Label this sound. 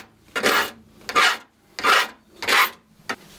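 saw file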